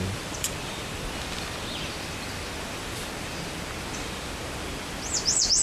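A songbird singing a short, quick phrase of rapidly sweeping high notes near the end, over a quiet outdoor background with a few faint chirps earlier.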